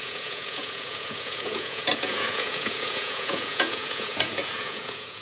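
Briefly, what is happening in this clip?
Sliced onions sizzling in hot oil in an aluminium pressure cooker, the sizzle slowly dying down as they start to cook.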